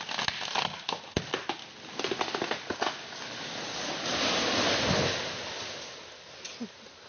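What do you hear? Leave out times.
Dry leaves, twigs and brush crackling and crunching underfoot, with scattered sharp snaps.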